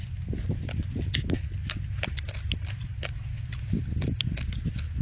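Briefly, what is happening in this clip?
Wind rumbling on the microphone.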